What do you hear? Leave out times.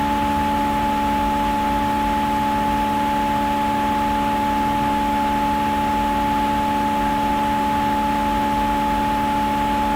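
A steady hum made of several fixed tones over a faint hiss, with no change in pitch or level.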